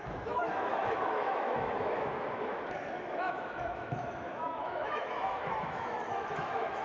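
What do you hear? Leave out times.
Futsal match sound in a large indoor hall: the ball thudding off feet and the wooden court, with players' shouts and crowd voices throughout.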